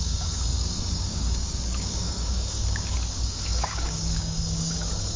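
Outdoor creek ambience: a steady high-pitched insect drone over a fluctuating low rumble of wind on the microphone. A low steady hum comes in about halfway through.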